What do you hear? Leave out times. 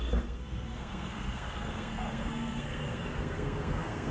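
Road traffic: vehicles running past.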